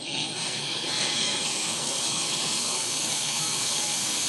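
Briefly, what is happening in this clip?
Hot air rework station blowing a steady hiss through its nozzle at 480 degrees.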